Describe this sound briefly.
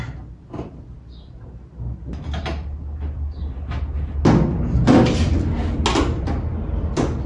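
Tape measure being handled against the underside of a wooden cabinet during measuring: scattered clicks and knocks.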